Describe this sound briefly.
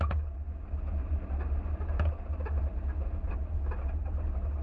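Vehicle driving over a rough dirt track: a steady low rumble with frequent irregular knocks and rattles as it hits bumps.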